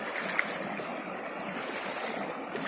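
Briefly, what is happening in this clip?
Shallow stream running over a muddy, grassy channel: a steady rush of flowing water.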